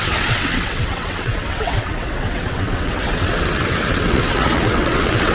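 Small waves breaking and washing up on a sand-and-pebble shoreline, in a steady hiss that swells at the start and builds again toward the end, with wind rumbling on the microphone.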